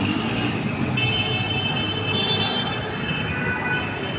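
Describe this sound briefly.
Street traffic heard from above: a steady rumble of cars and motorcycles.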